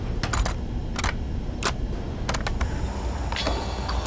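A portable cassette player being handled: its plastic door and controls give about six sharp clicks, spread out with gaps, over a low steady background hum.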